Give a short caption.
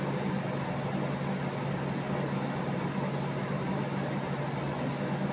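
Steady mechanical hum: a constant low drone with an even hiss over it, unchanging.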